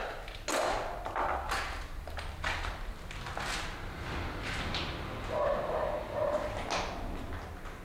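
Footsteps going down concrete stairs and onto a wooden floor, with irregular knocks and rustling from a handheld camera, the loudest about half a second in. A short pitched sound comes about five and a half seconds in.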